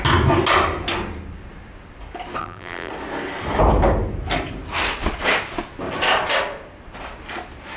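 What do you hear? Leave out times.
Irregular knocks, clicks and scuffing of hands-on work inside a steel container as a caulk gun is worked along the base of the wall, with a few heavier thumps against the metal.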